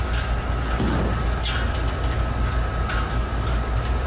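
Steady low background rumble with a faint constant whine, broken by a few light clicks and rustles from hands handling electrical wiring.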